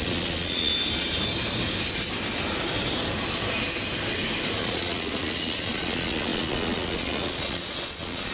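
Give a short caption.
Double-stack container cars of a long Canadian Pacific intermodal freight train rolling through a sharp curve, their steel wheels squealing against the rails in many high, wavering tones over a steady rumble and clatter.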